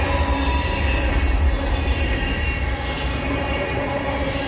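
Loaded oil tank cars of a freight train rolling past: a loud, steady rumble of steel wheels on rail, with thin, high wheel squeal over it.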